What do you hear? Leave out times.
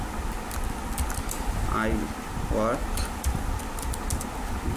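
Typing on a computer keyboard: scattered keystrokes over a steady low rumble.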